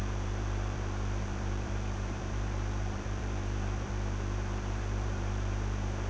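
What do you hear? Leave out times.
Steady low electrical mains hum with a faint hiss.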